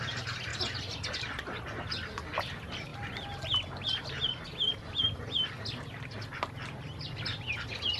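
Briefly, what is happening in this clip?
Ducklings peeping, in quick runs of short high calls, over small splashes and dabbling in shallow water.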